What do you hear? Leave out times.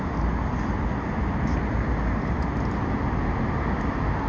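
Steady hum of road traffic, with a few faint ticks.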